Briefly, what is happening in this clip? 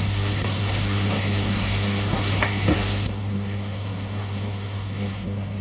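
Garlic and onions sizzling in melted butter in a frying pan while a wooden spatula stirs them, with a few light scrapes and taps.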